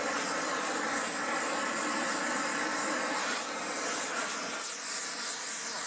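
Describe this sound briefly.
Oxy-fuel torch flame hissing steadily as it heats the bent steel of a tractor loader arm red-hot for straightening.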